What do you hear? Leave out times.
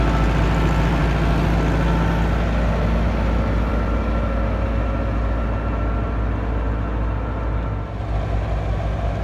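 Massey Ferguson 385's 85 hp four-cylinder diesel engine running steadily under load as the tractor pulls a rotavator through the soil.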